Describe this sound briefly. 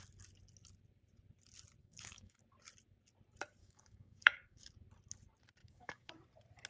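Food-preparation sounds.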